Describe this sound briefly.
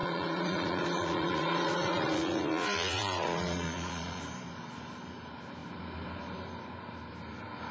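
Propeller-driven topdressing plane flying past, its engine note growing louder.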